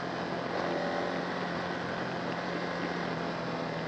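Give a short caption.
Motorcycle engine running steadily under a constant rush of wind noise.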